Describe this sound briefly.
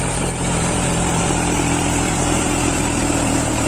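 New Holland four-wheel-drive tractor's diesel engine running steadily, its speed rising and falling a little as it is manoeuvred.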